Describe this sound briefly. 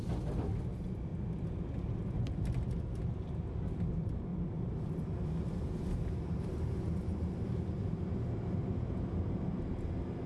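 Car driving, a steady low engine and road rumble.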